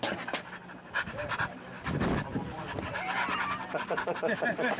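A dog panting rapidly and close to the microphone, with a run of quick, slightly voiced breaths in the second half.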